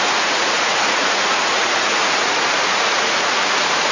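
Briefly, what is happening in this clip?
Steady rush of white water churning through a river rapids ride channel.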